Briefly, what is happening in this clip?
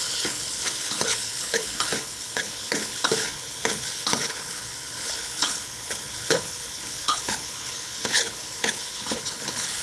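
Chicken and mixed vegetables sizzling in oil in a metal pot, with a metal spoon scraping and clinking against the pot in irregular strokes as it is stirred.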